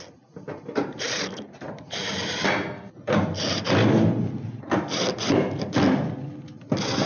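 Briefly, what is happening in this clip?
Cordless impact driver hammering screws into the steel rear panel of an electric range, in several short bursts with pauses between.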